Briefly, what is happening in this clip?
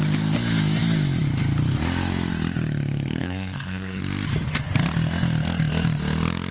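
Pit bike engine revving up and easing off again and again as it is ridden round a dirt track, its pitch rising and falling with each burst of throttle.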